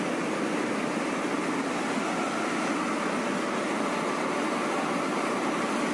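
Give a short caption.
High-speed BOPP film coating machine running, a steady, unchanging mechanical whirr.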